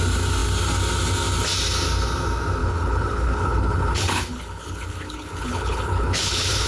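Long Island Rail Road M7 railcar toilet flushing: a loud hiss of rinse water into the bowl that cuts off suddenly about halfway through, then starts again near the end, over the steady low rumble of the railcar.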